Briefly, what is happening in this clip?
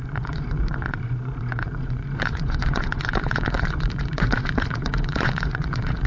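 Bicycle rolling over a rough, potholed dirt forest road: a steady low rumble of the tyres with frequent sharp knocks and rattles as it hits bumps.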